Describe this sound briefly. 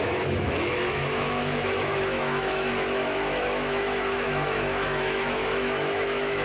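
Monster truck's supercharged V8 revving up and down in repeated surges as the truck spins donuts in the dirt.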